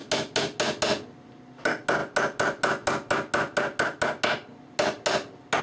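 Small hammer tapping little nails into the edge of a glued wooden box panel: quick light taps about four a second, a short pause a second in, then a longer run of taps and a few slower ones near the end.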